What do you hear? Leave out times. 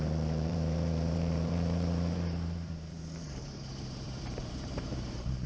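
Tractor's diesel engine pulling a loaded muck trailer along a road.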